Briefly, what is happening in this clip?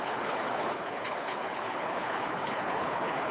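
Diesel multiple unit running past, a steady rumble of wheels on rail with a few faint clacks.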